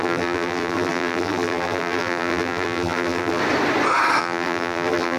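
River water rushing steadily, with a brief louder burst of sound about three and a half seconds in.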